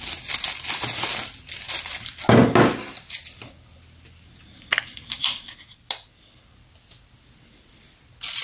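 Plastic packaging crinkling and the peel-off lid of a small plastic portion cup being torn back, loudest about two and a half seconds in. A few light clicks follow, and there is more crinkling near the end.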